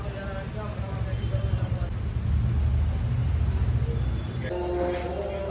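A steady low rumble of street traffic, loudest in the middle, with voices over it and a held pitched tone near the end.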